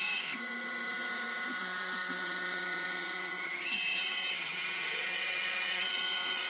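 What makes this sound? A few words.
CNC router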